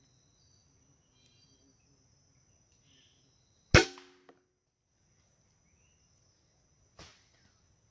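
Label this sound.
air rifle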